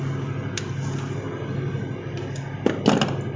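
Small clicks and knocks of a wire being handled and fitted among plastic contactor terminals on a control-wiring board, the loudest a quick pair just after two and a half seconds in, over a steady low hum.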